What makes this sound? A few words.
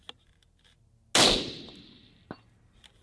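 rifle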